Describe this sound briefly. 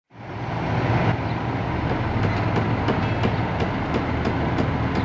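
Red KiHa 40-series diesel railcar running its diesel engine with a steady low throb.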